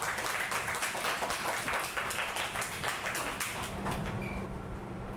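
Applause: a short round of many hands clapping that dies away about four seconds in.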